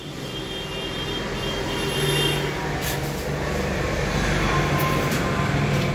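Belt-driven masala (spice) grinding mill running on its electric motor: a steady mechanical hum and rush that grows louder over the first two or three seconds, then holds.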